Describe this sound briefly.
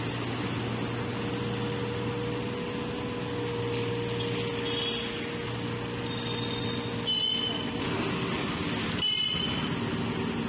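Tata Hitachi mini excavator's diesel engine running steadily as it climbs onto a truck bed, its hum shifting in pitch now and then as the machine is worked.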